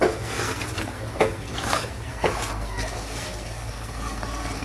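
Bicycle tyre and inner tube being worked off the wheel rim by hand: a few light knocks and rubbing of rubber against the metal rim, the knocks spread over the first two and a half seconds.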